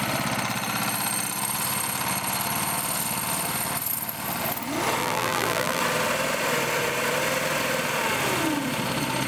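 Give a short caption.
Small gas engine running steadily, driving a chain-driven gearbox in first gear that turns a mock-up boat propeller shaft.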